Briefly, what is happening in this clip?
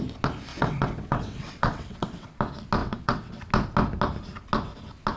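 Chalk writing on a chalkboard.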